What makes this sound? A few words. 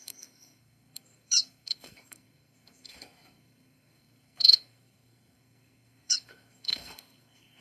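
finch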